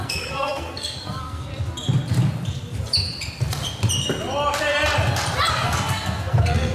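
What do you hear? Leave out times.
Floorball being played in an echoing sports hall: sharp clacks of plastic sticks striking the ball, scattered through the play, with players calling out to each other now and then.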